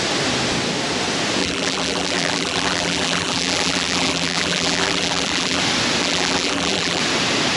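Steady, even rushing hiss with no distinct events or clear voices.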